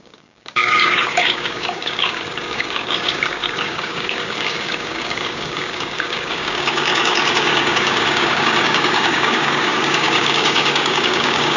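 Electric hand mixer running with two wire beaters whipping cream in a glass bowl, with irregular clicks of the beaters against the glass. It starts about half a second in, and from about halfway the sound grows steadier and denser as the cream thickens to a foam.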